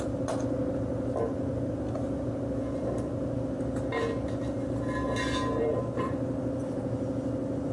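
Scattered clinks and knocks of a Scott Air-Pak SCBA cylinder and its metal backpack frame being handled, the loudest about three and a half seconds in, with a brief rattle about a second later, over a steady low hum.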